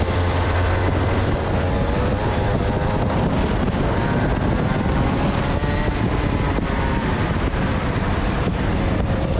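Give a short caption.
Two-stroke kart engine heard from the driver's seat, revving up and down as the kart accelerates out of the bends and lifts off into them, its pitch rising and falling several times.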